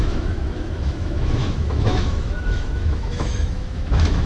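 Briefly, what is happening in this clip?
Schindler Waggon AG Be 4/6 tram running, heard from inside the passenger car: a steady rumble of wheels on the rails with clacks over track joints.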